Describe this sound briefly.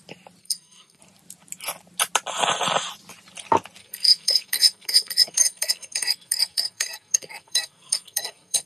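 Close-up eating of spicy instant noodles: wet chewing with metal chopsticks clinking and scraping against a ceramic bowl, in a run of quick clicks and a few longer noisy bursts.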